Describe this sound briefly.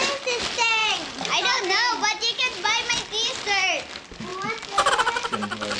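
Excited children's voices chattering and exclaiming over one another, high-pitched and lively.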